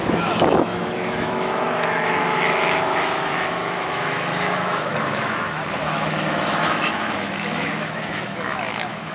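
Drift car's engine running hard at a distance, its pitch rising and falling as the driver works the throttle through the slide, with a brief loud burst about half a second in.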